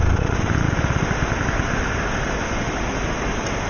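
Steady hiss from the recording's noise floor, with a brief low, pulsing rumble in the first second or so.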